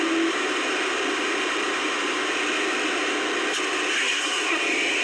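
CB radio receiver hissing with static and band noise, with no voice coming through. A steady tone sounds over the static and cuts off under half a second in.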